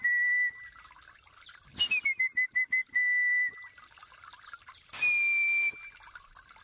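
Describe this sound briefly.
Human whistled imitation of a Tanzanian bird's call.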